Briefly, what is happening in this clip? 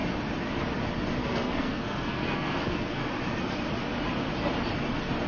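Düsseldorf Airport SkyTrain suspended monorail car running along its overhead guideway, heard from inside the car: a steady running noise.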